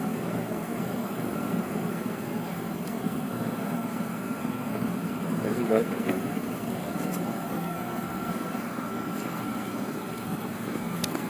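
Dog eating wet canned meat mixed with kibble from a stainless steel bowl, with a few sharp clinks, over a steady background hum.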